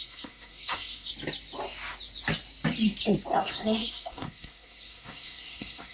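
Chickens clucking in short, scattered calls, most of them in the middle, with a few light knocks.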